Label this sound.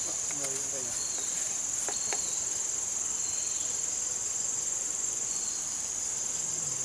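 insects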